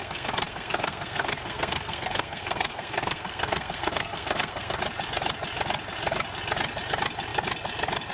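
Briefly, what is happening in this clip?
Polikarpov Po-2 biplane's Shvetsov M-11 five-cylinder radial engine idling on the ground with its propeller turning: a steady run of rapid, even firing pulses.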